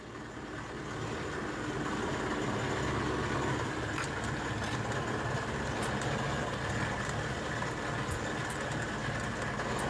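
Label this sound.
boat engine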